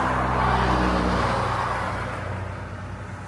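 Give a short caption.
A Toyota Hilux pickup driving past close by.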